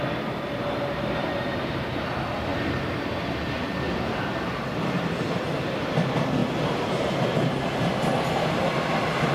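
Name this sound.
train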